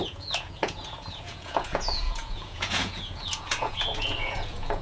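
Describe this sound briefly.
Chickens clucking and calling, with wings flapping and scattered knocks.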